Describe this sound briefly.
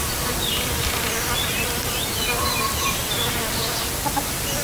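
Insects buzzing in a steady drone, with scattered short high chirps over it.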